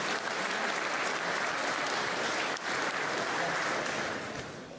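Audience applauding, a steady clapping that dies away near the end.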